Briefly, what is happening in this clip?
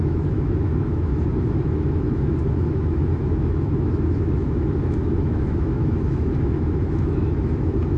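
Steady cabin noise of an Airbus A220 in flight, heard from a seat beside the wing: a constant low rumble of airflow and its Pratt & Whitney PW1500G geared turbofan engines.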